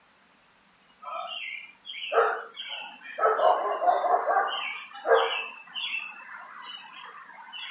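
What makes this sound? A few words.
dog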